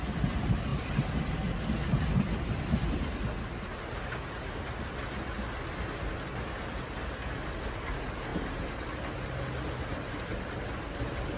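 Steady hiss of rain. For the first three seconds a train's low rumble and wheel clatter on the rails lies under it, then fades.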